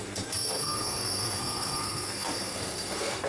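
A mercury vapour lamp and its power supply switched on: a click about half a second in, then a steady high-pitched electrical whine of several tones as the lamp's arc strikes and it starts to run, fading out near the end, with a few faint clicks.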